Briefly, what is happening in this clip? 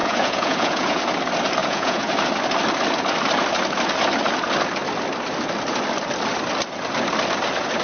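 Grain binder at work cutting oats: a steady mechanical clatter of its cutter bar, reel and packing gear.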